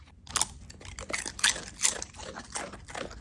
Sound effects > Animals
Malinois Belgian Shepherd dog eating a single chip (crisp), two takes. Cut point at 4seconds 16659samples. iPhone 15 Pro video recordings extracted via Audacity 3.7.5.